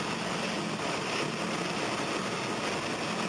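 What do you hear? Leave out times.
Light plane landing: a steady loud rush of engine noise and airflow.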